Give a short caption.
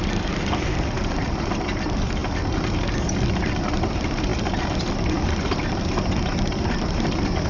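Steady low rumble and hiss of wind and movement noise on a camera travelling along a road, with no distinct events.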